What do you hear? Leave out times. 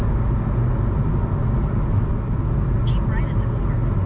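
Steady low drone of engine and tyre noise inside a car's cabin, cruising at highway speed.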